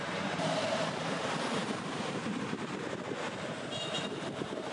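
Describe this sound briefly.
Street traffic: a steady bed of road noise.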